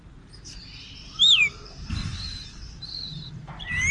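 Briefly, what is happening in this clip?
Rose-ringed parakeet calling.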